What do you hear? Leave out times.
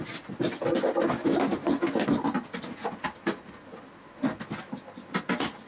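One-handed bar clamps being set and squeezed tight on a glued plywood box.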